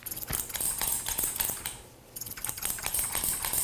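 Barber's scissors snipping hair close to the microphone: a run of quick, crisp snips with a short pause about two seconds in.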